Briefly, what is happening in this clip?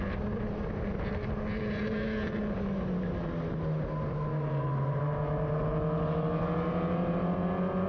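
Mazda MX-5 race car's four-cylinder engine at racing speed, heard onboard. Its pitch dips.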